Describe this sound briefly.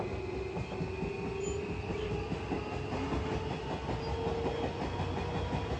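Odakyu 8000 series field-chopper-controlled electric train heard from inside the car while accelerating: the traction motor whine climbs steadily in pitch over a continuous wheel-and-rail rumble with clacking over rail joints, growing gradually louder.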